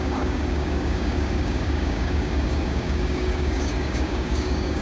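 Steady low rumble of a diesel train engine running, with a faint dog bark just after the start.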